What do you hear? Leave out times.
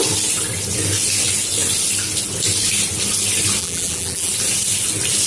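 Water running from a sink tap, the stream splashing over a spinning reel held under it and into the basin, the splash shifting as the reel is turned in the flow.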